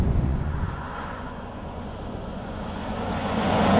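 A car and then a single-decker bus come along a wet road and pass close by. The engine and tyre noise swells steadily and is loudest as the bus goes past near the end.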